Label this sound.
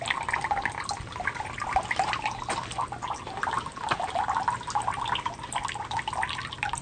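water spout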